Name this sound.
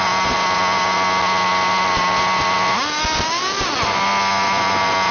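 RC car engine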